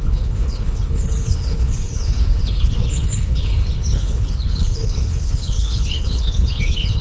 Urnenhain, Parkfriedhof Neukölln, Berlin, Deutschland - cemetery, spring ambience
morning ambience in spring at cemetery Parkfriedhof
(Sony PCM D50, DPA4060)